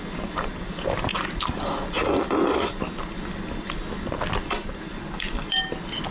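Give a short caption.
Repeated slurping of soupy noodles, with chewing, and chopsticks clinking against a ceramic bowl now and then.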